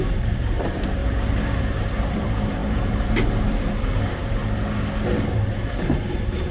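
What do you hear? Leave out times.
Small metal clinks and taps from a half-inch end mill being changed by hand in its tool holder, with three sharper clinks spread through, over a steady low hum.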